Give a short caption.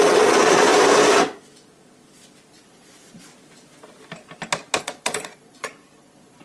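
Mahlkönig Vario Home burr grinder grinding a 15 g double-espresso dose into a portafilter.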